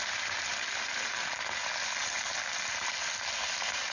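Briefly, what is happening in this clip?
Lamb chunks sizzling in hot oil as they sear in the pot, a steady frying hiss broken by a few knocks.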